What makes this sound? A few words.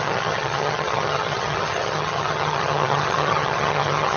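fountain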